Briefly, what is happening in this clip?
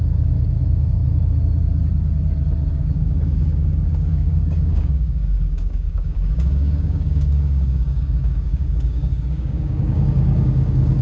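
Small-block Chevy V8 running at idle with a steady low rumble.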